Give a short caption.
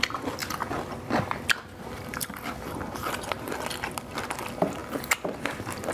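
Close-miked chewing and crunching of rice-paper rolls filled with crispy deep-fried red tilapia and fresh greens. Dense, irregular crisp crackles and wet mouth sounds come from two people eating.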